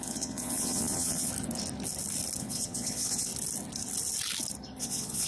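Thin plastic wrapper of a monaka ice cream bar crinkling and tearing as it is pulled open by hand, in irregular rustles.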